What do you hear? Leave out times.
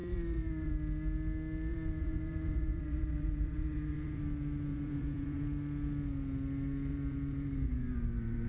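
RC airplane's motor and propeller running steadily at high throttle as the plane climbs, an even droning tone whose pitch steps slightly lower a few times, with wind rush on the onboard microphone.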